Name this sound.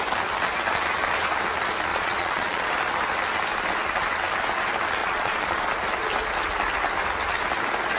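applause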